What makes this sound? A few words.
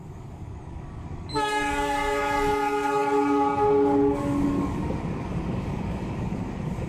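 train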